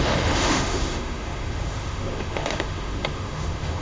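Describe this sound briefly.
Cotton embroidery thread being drawn through 14-count Aida cross-stitch fabric: three short swishes of thread pulled through the cloth, with a few light ticks between them.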